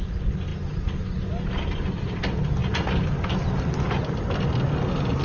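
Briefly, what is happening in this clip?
Narrow-gauge diesel locomotive engine running with a steady low rumble, with scattered sharp clicks over it.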